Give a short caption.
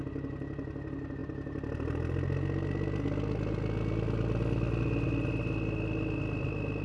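Truck engine running and revving up and down several times.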